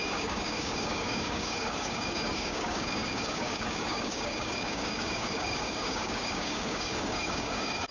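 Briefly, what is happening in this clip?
Antique belt-driven threshing machine running steadily: a loud, dense mechanical noise of turning belts, pulleys and shaking works.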